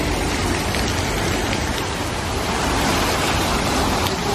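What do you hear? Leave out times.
Steady rush of churning water as a round raft boat runs down a water-ride slide into its splash pool, with wind rumbling on the microphone.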